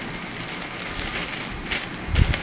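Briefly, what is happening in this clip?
A dog eating, with irregular crunching and clicking as it chews, over a steady background hiss; a couple of louder low thumps.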